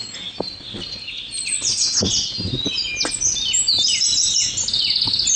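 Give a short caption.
Several birds chirping and calling together in rapid, overlapping trills, with a few faint knocks in between.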